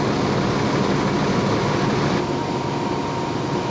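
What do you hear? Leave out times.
Heavy vehicle engines idling steadily, with a faint steady hum over them.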